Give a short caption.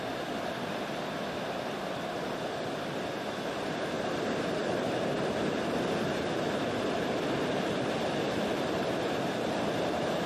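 Ocean surf: a steady roar of breaking waves that slowly swells and eases.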